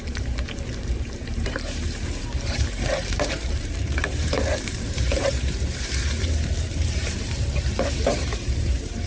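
Onions and crushed garlic sizzling in hot oil in a nonstick pan, stirred with a utensil that scrapes and clicks against the pan a few times.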